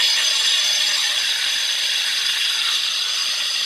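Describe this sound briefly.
Handheld angle grinder cutting grey natural stone tiles with a cutting disc.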